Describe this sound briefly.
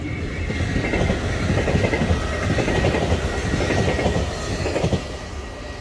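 Dutch NS yellow-and-blue double-deck electric passenger train passing at speed.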